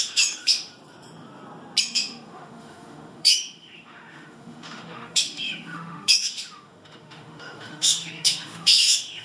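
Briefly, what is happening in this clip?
Caged blue masked lovebirds and budgerigars giving many short, shrill chirps and squawks, irregularly spaced and sometimes in quick runs of two or three, over a low steady hum.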